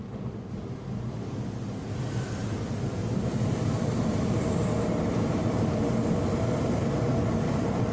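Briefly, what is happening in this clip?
A vehicle passing by.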